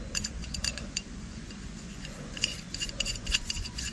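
Light metallic clicks and ringing clinks from fingers working a small locking pin in a steel scaffold pipe joint: a quick run of ticks in the first second, then another cluster in the second half.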